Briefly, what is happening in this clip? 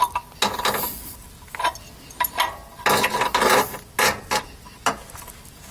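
Oil filter being tightened with a wrench: irregular quiet clicks, scrapes and short squeaks as its rubber gasket seats.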